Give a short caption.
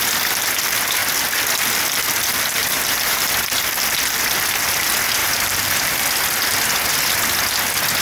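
Steady rain falling on a gravel yard and garden plants: an even hiss with scattered drop taps.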